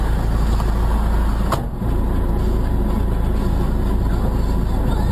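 Steady car road and engine noise as heard by a dashcam inside the moving car, with a single sharp click or knock about one and a half seconds in.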